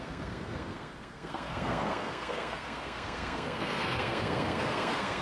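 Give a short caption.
Sea waves breaking and washing on the shore in slow surges that swell and fall away.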